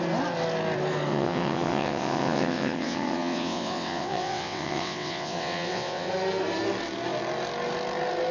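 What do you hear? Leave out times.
American Le Mans Series race cars' engines heard from trackside, rising and falling in pitch through the gears as they accelerate and brake past, several cars overlapping at once.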